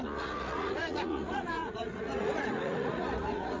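Men chattering in a crowd, with cattle mooing among them.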